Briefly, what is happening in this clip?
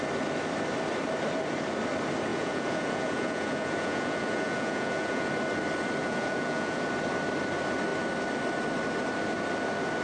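Strecker paper sheeter running: a steady, loud mechanical noise with a constant high whine.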